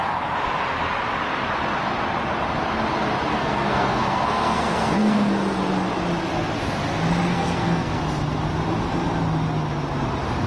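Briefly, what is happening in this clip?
Rear-loader garbage truck driving past on a busy road.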